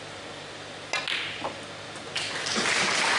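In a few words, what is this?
snooker balls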